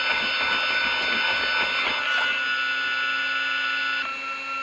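An electric RC truck's sensored brushless motor and drivetrain whining steadily as it crawls slowly over corrugated metal, with uneven knocks from the tyres crossing the ridges in the first half. Some of the whine's tones cut off about four seconds in.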